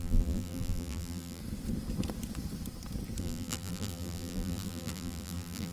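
Small fire burning under a kettle: a steady low rumble of the flame with scattered sharp ticks and crackles.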